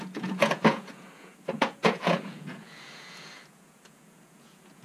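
3D printer parts and hand tools being handled on a workbench: a quick run of sharp clicks and knocks over the first two to three seconds, then quieter.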